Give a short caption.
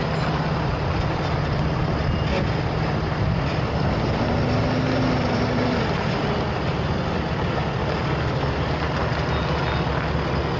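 A Ram 5500 truck's 6.7-litre Cummins inline-six diesel running steadily at idle.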